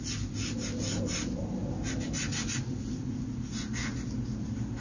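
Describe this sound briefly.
Soft pastel being worked on paper.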